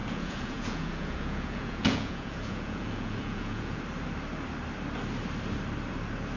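Electric stand fan running with a steady low hum. A single sharp clack about two seconds in, something knocked or set down on a cabinet.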